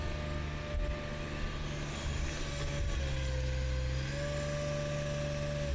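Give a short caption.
Mustang compact loader's diesel engine running under load, its pitch rising and falling as the loader pushes into the silage pile and backs off.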